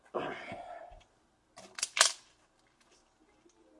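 Small handling noises: a brief rustle, then a few sharp clicks about two seconds in, the loudest two close together.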